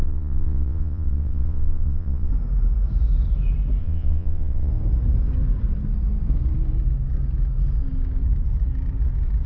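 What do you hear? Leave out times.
Steady low engine and road rumble of a car driving, heard from inside the cabin.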